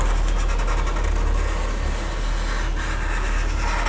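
Felt-tip marker scratching over paper as it traces a circle, the rasp growing stronger again in the last second or so, over a steady low electrical hum.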